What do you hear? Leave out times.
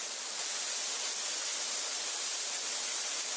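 Heavy summer rain pouring steadily onto paving, a dense, even hiss. Close by, a drainpipe gushes its overflow onto the pavement.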